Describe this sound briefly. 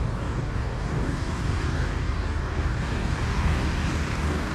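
Street traffic.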